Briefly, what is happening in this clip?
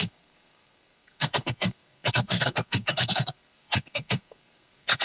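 Computer keyboard typing: quick runs of key clicks with short pauses between them, faint.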